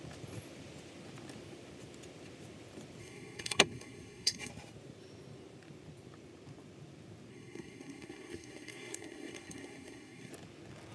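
Pliers working a spin-on oil filter loose: two sharp metal clicks about three and a half and four and a half seconds in, with light clinking and handling noise around them.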